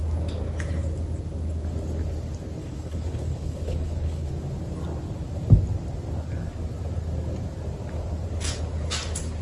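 A caulk-coated brick is lowered into a clear plastic tub of water, with one dull thump about five and a half seconds in as it settles and the hands press on the tub. A steady low rumble runs underneath.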